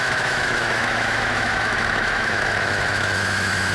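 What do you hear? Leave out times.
A junior dragster's single-cylinder engine runs.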